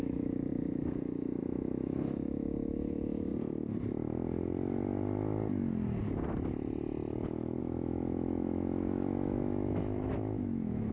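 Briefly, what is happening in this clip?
Pit bike's small single-cylinder four-stroke engine running under way.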